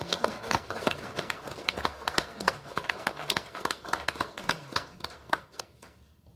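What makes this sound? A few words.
applause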